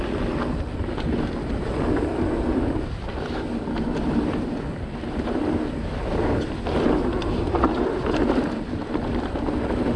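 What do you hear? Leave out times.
Wind buffeting the microphone and the rolling noise of a Cube Stereo 150 TM full-suspension mountain bike descending a dirt trail.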